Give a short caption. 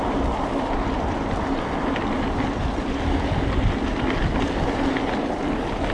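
Mountain bike rolling along a dirt singletrack: tyre noise and rattle over a steady hum.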